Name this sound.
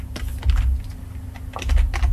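computer keyboard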